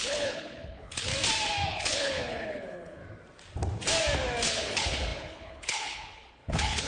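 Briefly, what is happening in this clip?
Bamboo kendo shinai clacking sharply against one another in quick, irregular series as several pairs strike at once, the clacks ringing in a reverberant hall, with low thuds of stamping bare feet on the wooden floor among them.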